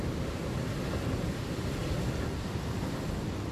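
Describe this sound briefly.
Wind buffeting the microphone over the steady wash of surf breaking on rocks.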